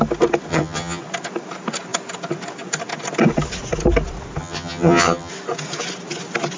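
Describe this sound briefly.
Repeated metallic clicks and clinks from a ratchet and socket running nuts onto the shifter mounting-plate studs, with occasional dull knocks.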